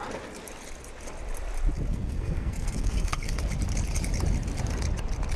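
Spinning reel being cranked to bring in a hooked bluefish, the reel's gears ticking. A low rumble comes in about one and a half seconds in.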